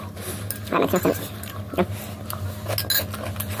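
A metal spoon clinking against a bowl a few times while eating cereal, with a brief vocal sound about a second in.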